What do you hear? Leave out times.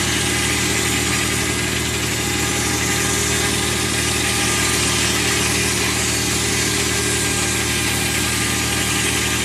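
Diesel power unit running steadily, driving the 52-inch circular saw of a 1981 Lane sawmill as it cuts larch boards, the blade's hiss through the wood over the engine's steady drone.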